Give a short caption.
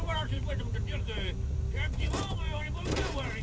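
People talking off and on over a steady low rumble.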